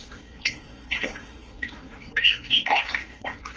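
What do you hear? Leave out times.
Duckling peeping.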